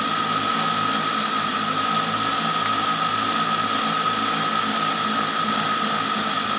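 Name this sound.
power tool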